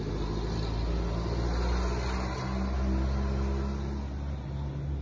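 A motor vehicle engine running close by, a steady low hum that swells slightly midway.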